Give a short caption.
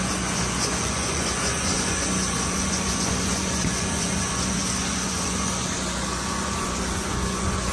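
Gas pressure washer's engine running steadily under load, with a steady hiss of spraying water.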